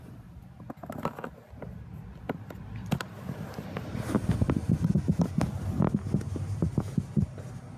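Handheld phone being carried through a house, its microphone picking up irregular knocks, rubs and soft thuds from handling and movement. The knocks are sparse at first and become denser and louder in the second half.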